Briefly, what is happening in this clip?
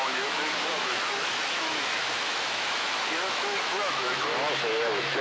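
CB radio receiving long-distance skip signals. A steady hiss of band static runs throughout.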